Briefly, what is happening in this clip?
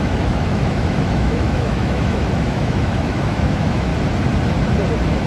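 Steady, loud rush of a massive waterfall, an even wall of noise with no breaks, and faint voices of people just audible beneath it.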